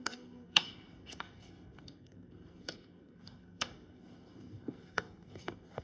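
A metal fork stirring thick mascarpone cream in a plastic container, scraping and tapping against the sides with scattered light clicks and a quick run of ticks near the end.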